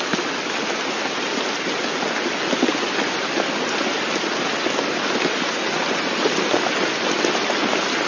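Steady rain falling, an even hiss dotted with many separate drop ticks.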